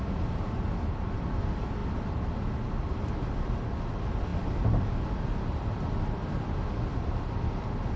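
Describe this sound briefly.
Tyre and road noise of a car at highway speed on the bridge's concrete pavement, heard from inside the cabin as a steady rumble.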